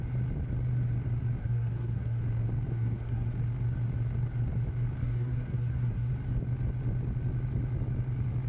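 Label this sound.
vehicle engine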